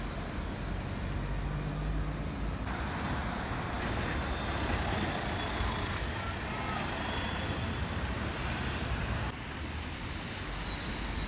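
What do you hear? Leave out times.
Red London buses running and moving along a busy road in passing traffic, their engines rumbling.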